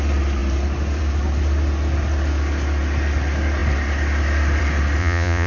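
Small passenger boat's outboard motor running steadily at cruising speed, a constant low drone, with water and wind noise rushing along the hull.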